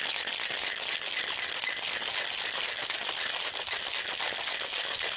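Ice rattling hard inside a Boston shaker (a metal tin over a mixing glass) as a cocktail is shaken, a fast, continuous clatter that stops near the end.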